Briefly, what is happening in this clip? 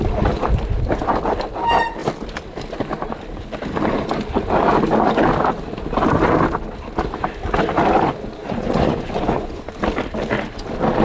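Mountain bike riding down a rough enduro trail: tyres rolling over dirt and rocks while the bike rattles and clatters in uneven bursts.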